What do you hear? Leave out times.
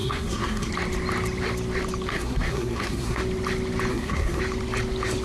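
Baitcasting reels being cranked on a lure retrieve.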